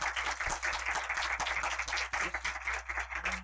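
Audience applauding: many people clapping together, fading away near the end.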